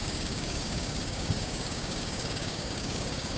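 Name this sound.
surf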